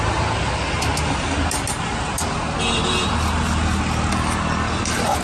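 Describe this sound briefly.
A metal spoon clicking and scraping against a stainless-steel bowl as mashed avocado is stirred.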